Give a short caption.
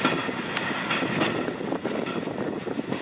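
Ol49 steam locomotive hauling a train of old passenger coaches: wheels clattering over the rail joints.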